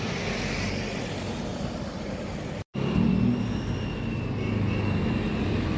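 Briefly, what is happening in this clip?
Road traffic with trucks and cars passing: a steady mix of engine rumble and tyre noise.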